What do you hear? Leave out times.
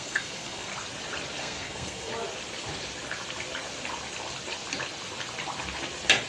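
Sweet potato slices deep-frying in hot oil with sugar for kamote cue.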